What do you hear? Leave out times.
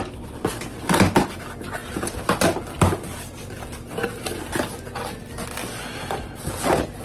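Irregular clicks, knocks and rustling from a box being handled and unpacked by hand on a desk.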